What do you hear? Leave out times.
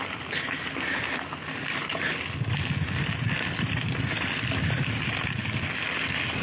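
Polygon Xtrada 5 mountain bike riding over a rough, potholed dirt track, with frequent clicks and rattles as it bumps along.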